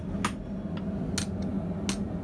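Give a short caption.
Hand hammer striking a red-hot steel tong jaw on an anvil.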